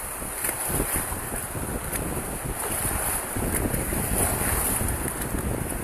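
Shallow beach surf washing and fizzing around the wader, with wind buffeting the phone's microphone; the low wind rumble grows heavier about three and a half seconds in.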